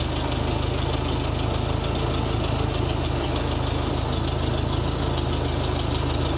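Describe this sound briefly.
1949 Farmall Super A tractor's four-cylinder engine running steadily at a low, even speed. It runs smoothly, with no odd noises.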